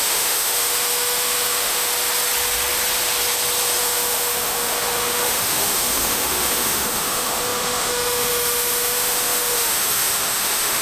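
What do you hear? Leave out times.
Volvo EWR150E wheel excavator's diesel engine running while its hydraulically driven rotating snow-sweeper brush spins and sweeps snow. A steady whine goes through it, dropping out and wavering a few times, over a hiss.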